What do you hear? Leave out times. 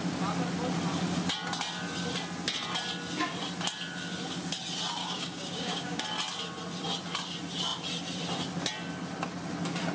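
Chicken curry sizzling and bubbling in a blackened pan on a gas burner, over a steady low hum, with scattered clicks and clatter of kitchen utensils.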